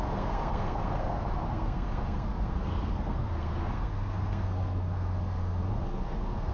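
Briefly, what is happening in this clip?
Catless, tuned Audi S3's turbocharged four-cylinder heard from inside the cabin.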